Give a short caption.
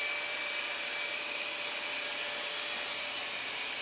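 Total TS5152542 10-inch table saw running with a steady, even whine while its blade cuts a wide wooden board fed along the fence, the rasp of the cut heard throughout.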